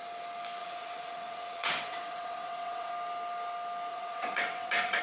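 DC TIG welder arc burning for a tack weld: a steady high hiss with a thin whine, which cuts off with a click about one and a half seconds in. The welder's steady hum goes on after it, with a few light knocks near the end.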